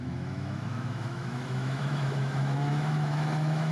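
Suzuki Samurai's engine pulling under load through deep mud ruts. Its note climbs slightly in pitch and loudness about halfway through.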